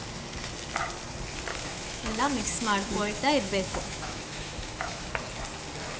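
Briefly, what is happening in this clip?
Chopped onion, green capsicum and garlic sizzling as they fry in a nonstick kadai, stirred with a spatula that ticks against the pan now and then.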